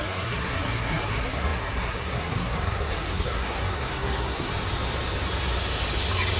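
A loud, steady rumbling drone with a low hum underneath, growing brighter and hissier towards the end and then cutting off suddenly just before the end.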